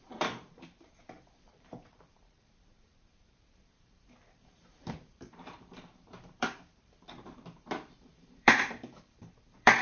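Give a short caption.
Milwaukee Packout hard plastic case being opened and shut by hand: sharp plastic snaps of the latches.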